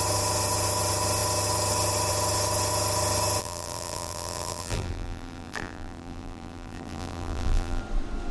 Sound effects > Objects / House appliances
Coffee Machine, cup rinse, boiler hum, steam wand purge
Coffee machine, steam wand purge, cup set on grill, Hot water running, boiler humming, cup empty down drain. Own recording Zoom H1n.
barista, brewing, cafe, coffee, espresso, maker